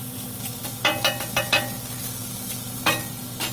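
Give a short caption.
Paper-thin sliced onions sizzling on a hot cast iron griddle, while a metal spatula scrapes and clicks against the iron.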